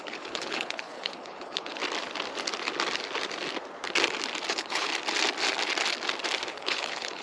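A plastic bag crinkling and rustling as it is handled, a dense irregular crackle that grows louder about halfway through and eases off near the end.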